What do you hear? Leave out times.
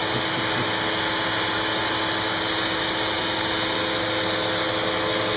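Vacuum cleaner switched on.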